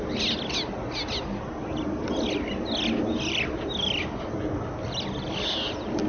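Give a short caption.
A flock of crested mynas calling, with many short, high calls overlapping throughout over a low steady rumble.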